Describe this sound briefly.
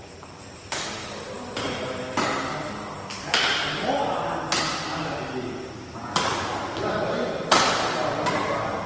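Badminton rackets striking a shuttlecock in a rally.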